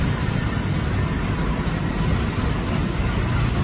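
Steady city traffic noise: vehicle engines running and a low road rumble, with no distinct event standing out.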